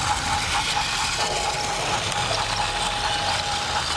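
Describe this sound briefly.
Battery-powered Talking Thomas TrackMaster toy engine running on plastic track: the small motor whirs with a steady thin whine and the wheels rattle on the track joints.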